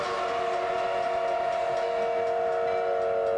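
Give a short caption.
Steam whistle of C&NW 4-6-0 steam locomotive #1385 blowing a chord of several notes in the grade-crossing pattern, long, long, short, long, over the steady rhythmic running of the train.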